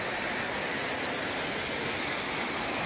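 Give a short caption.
Floodwater pouring over the stepped concrete spillway of a dam: a steady rush of falling water.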